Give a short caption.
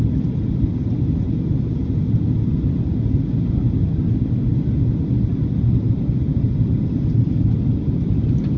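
Steady low rumble inside the cabin of a Boeing 737-800 on its approach: engine and airflow noise heard from a window seat over the wing.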